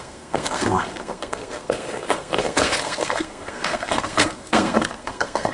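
A small cardboard box being opened and a diamond grinding cup unpacked: irregular rustling and crinkling of packaging with many small clicks and knocks.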